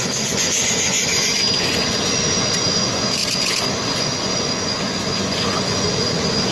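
Distant Shay geared steam locomotive working, its exhaust beat heard as a steady rush.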